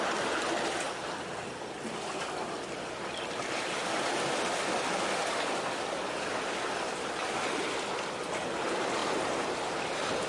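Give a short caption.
Small waves washing on the shore.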